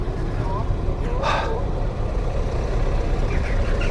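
Steady low outdoor rumble, with one short harsh bird call about one and a half seconds in.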